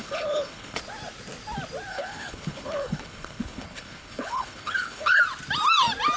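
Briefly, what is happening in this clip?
Young puppies, about four and a half weeks old, squealing and yelping in short, high-pitched calls.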